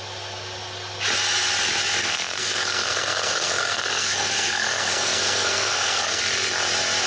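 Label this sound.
reciprocating saw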